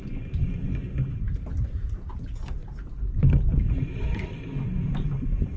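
Spinning fishing reel being cranked to bring a lure in, heard through a camera mounted on the rod. There is low wind rumble, scattered small clicks, and one heavier knock about three seconds in.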